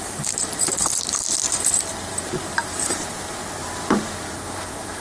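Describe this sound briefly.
A cat playing with toy mice on a window sill.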